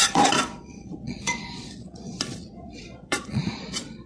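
A metal knife scraping and clicking against the rim of an aluminium baking tray as it works around the pastry edges of a cheese börek. It comes as a series of separate strokes, the loudest in the first half-second.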